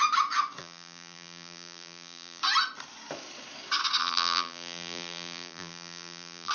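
Zhu Zhu Puppies robotic plush toy running on a wooden tabletop, giving off four short buzzy bursts of sound, the last and longest near the end.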